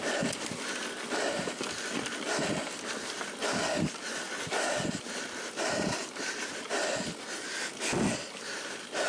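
A mountain-bike rider breathing hard and rhythmically from exertion, about one loud breath a second, the strongest a little past the middle, over a steady rustle of tyres on a dirt trail.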